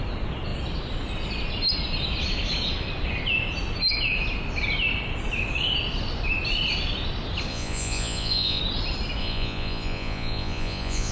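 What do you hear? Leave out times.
Many small birds chirping and twittering without pause in the trees and shrubs, a dense overlapping chorus of short high calls, over a steady low rumble.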